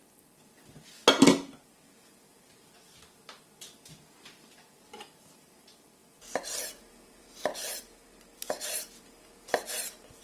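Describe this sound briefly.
Dry couscous poured into a stainless steel saucepan with a brief hiss.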